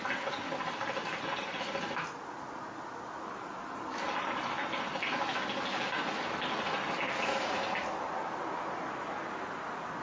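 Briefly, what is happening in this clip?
Hookah bubbling.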